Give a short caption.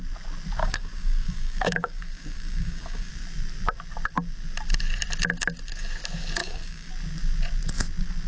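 Muffled underwater sound picked up through an action camera's waterproof housing: a heavy low rumble of moving water, with scattered sharp clicks and knocks.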